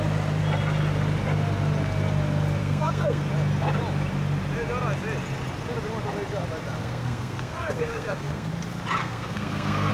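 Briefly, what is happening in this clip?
SUV engine running at steady revs as the vehicle is driven balanced on two wheels.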